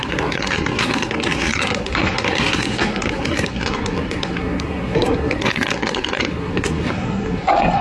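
Thin clear plastic bag crinkling and rustling in irregular bursts as it is opened and pulled off a condensed-milk baguette, with one louder knock about seven and a half seconds in.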